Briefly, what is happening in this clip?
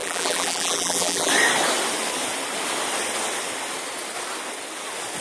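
Sea surf on a sandy beach.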